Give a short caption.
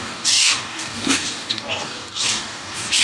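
About a dozen short, irregular rustling and crinkling noises close to the microphone.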